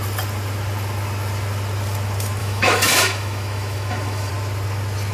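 Steady low hum throughout, with one short knock about two and a half seconds in.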